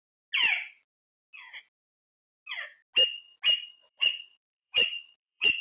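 Caged parakeet calling faintly: a few scattered squawks, then from about halfway a quick run of short, even calls, about two a second.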